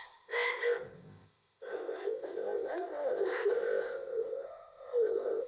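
A young girl crying in grief over her pet cat's death: a short sob about half a second in, then a long, wavering wail lasting several seconds.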